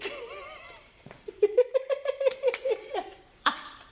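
A woman laughing hard: a wavering high note, then a quick run of about a dozen short 'ha' bursts, then a couple of breathy gasps near the end.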